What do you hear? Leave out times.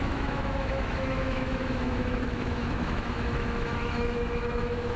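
Onboard sound of a Kawasaki Z900's inline-four engine pulling hard from low revs.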